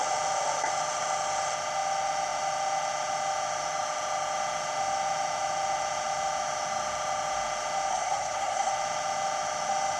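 Model Class 37 locomotive's sound decoder playing a diesel idling, a steady whining hum through the small speaker under the fan, with one faint click about half a second in.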